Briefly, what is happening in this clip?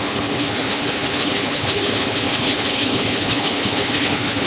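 Flat grader seed cleaning machine running: a steady motor hum under the shaking of its vibrating sieve decks, with seed pouring off the screens.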